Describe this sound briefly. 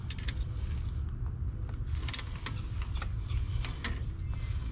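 Scattered small metal clicks and scrapes as a brass hose faucet is turned into its threaded fitting and tightened with pliers, over a steady low rumble.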